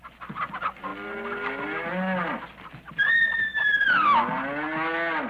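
Cattle mooing: two long moos, the second starting higher and sliding down in pitch partway through.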